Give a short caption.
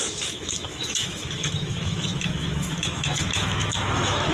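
A person eating rice and curry by hand: scattered sharp clicks of chewing and lip smacks, with the soft squish of fingers mixing rice on a steel plate.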